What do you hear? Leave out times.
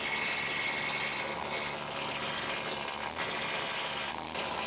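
Needle scaler hammering against the underside of a car's floor pan in the transmission tunnel, knocking off grime that pressure washing left behind.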